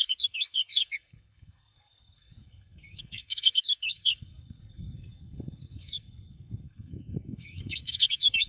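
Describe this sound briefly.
Caged kecial kuning (yellow white-eye) singing in three bursts of fast, high twittering.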